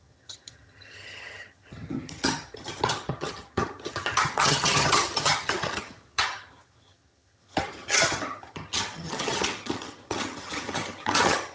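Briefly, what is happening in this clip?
Kit packaging and small items handled by hand, rustling and crinkling in irregular bursts, with a few sharp knocks of things set down on a wooden table.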